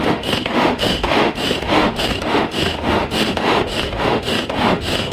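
Steel kitchen knife slicing and dicing a block of ham on a wooden cutting board, each stroke a scraping rasp of the blade through the meat and onto the wood, about three strokes a second.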